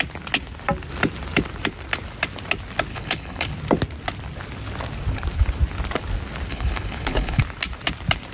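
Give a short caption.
Kindling being split by batoning: a wooden baton knocking repeatedly on a blade driven down through small sticks.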